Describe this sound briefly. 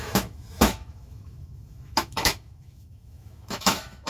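Irregular sharp metallic clicks and clinks of a screwdriver and small loose parts against a cast aluminum halogen security-light housing as it is taken apart.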